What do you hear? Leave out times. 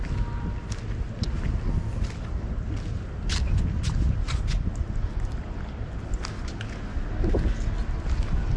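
Wind rumbling on the microphone.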